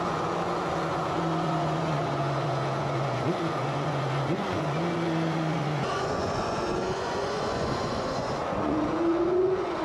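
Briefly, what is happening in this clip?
A motorbike riding, with a steady rushing noise underneath.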